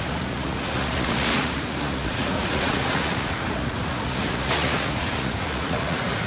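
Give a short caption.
Water rushing along the hull of a sailing yacht under way.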